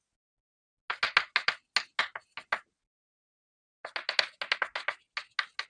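Chalk writing on a chalkboard: two runs of short, quick taps and scratches, the first starting about half a second in, the second from about three and a half seconds in.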